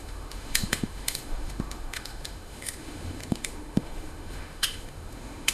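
Scattered light metallic clicks and taps from a plier-type hand swaging tool for copper tubing as it is handled and a copper tube is fitted onto its steel swaging rod.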